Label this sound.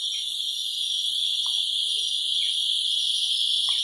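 insects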